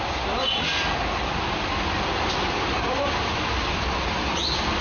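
Steady low rumble of street traffic passing close by, with a brief sharp sound about half a second in.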